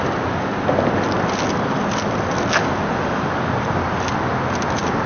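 Bicycle rolling over concrete and across streetcar rails: a steady rush of tyre and wind noise, with a few sharp clicks scattered through it.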